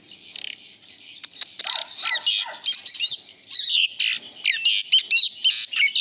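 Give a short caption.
Asian pied starling (jalak suren) singing almost without a break: a fast, varied stream of high chirps and whistles.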